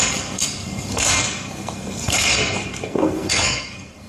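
Metal clanks from a barbell being loaded: bumper plates and collar knocking against the bar's steel sleeve. There are four sharp clanks about a second apart, each ringing briefly.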